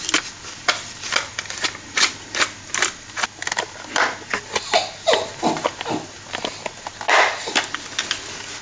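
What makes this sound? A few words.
plastic casing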